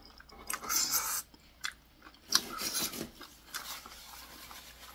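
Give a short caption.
Soft close-miked chewing of a mouthful of spicy boneless chicken feet, wet mouth noises coming in several short bursts with quiet gaps between.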